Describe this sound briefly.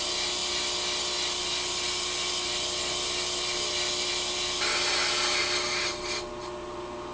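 Brake lathe running with its cutting bits shearing across a brake rotor on a fast cut: a steady motor hum under a bright metallic hiss.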